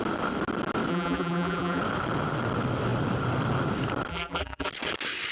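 Steady engine and road noise of a moving car, with a constant whine running through it. About four and a half seconds in come a few sharp clicks and brief dropouts, after which the low rumble is weaker.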